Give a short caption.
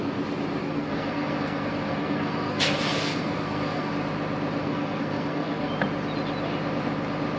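Steady low mechanical hum holding a few fixed pitches.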